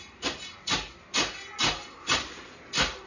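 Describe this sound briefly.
A hand tool driven again and again into gravel, packing the stone around a sump basin.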